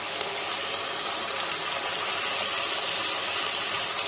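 Crab fry sizzling steadily in a clay pot, its cooking liquid boiled off so the crabs are now dry-frying in the oil and masala.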